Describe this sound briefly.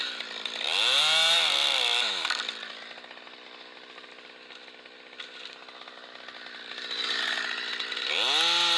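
Stihl chainsaw cutting beech limbs: several bursts at high revs, the pitch sagging and recovering under load, with the engine dropping back to a steady idle between cuts.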